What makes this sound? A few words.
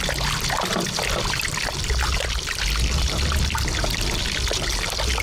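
water pouring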